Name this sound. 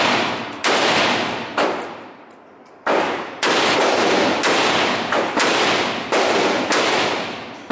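gunshot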